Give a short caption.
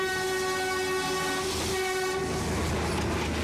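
Narrow-gauge Darjeeling Himalayan Railway diesel locomotive's horn.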